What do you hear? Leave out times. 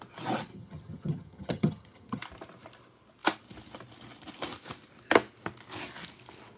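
Plastic shrink wrap being torn and peeled off a trading-card hobby box, crinkling, with irregular sharp crackles.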